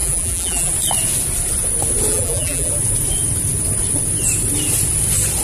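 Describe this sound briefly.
Small birds chirping in short, falling notes, scattered and often in pairs. Under them runs a steady high insect drone and a low, even outdoor background.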